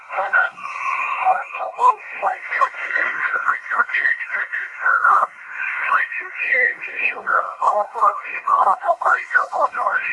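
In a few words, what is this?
radio transceiver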